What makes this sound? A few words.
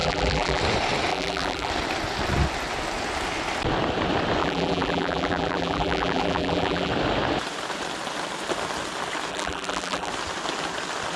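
rain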